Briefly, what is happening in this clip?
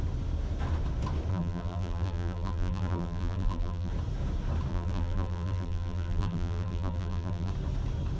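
Vintage museum tram running along the track: a steady low rumble with faint scattered clicks.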